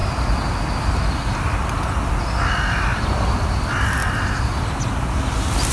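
A bird calls faintly twice in the middle, each call about half a second long, over near-silent outdoor background.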